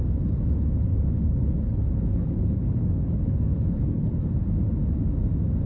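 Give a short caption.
Airbus A321 cabin noise in flight: a steady, deep drone of jet engines and rushing air heard from a window seat, with a faint steady hum on top.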